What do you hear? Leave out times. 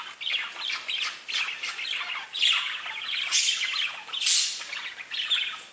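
Pet budgerigars warbling and chattering without a break, laced with frequent sharp chirps and squawks.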